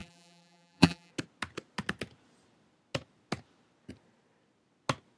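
Typing on a computer keyboard: about a dozen separate key clicks at an uneven pace, a quick run of them about a second in, then a few spaced taps.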